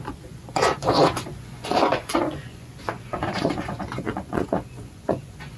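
Pages of a large paperback picture book rustling as the book is shifted and handled: faint, scattered rustles and small taps, a little louder about one and a half seconds in.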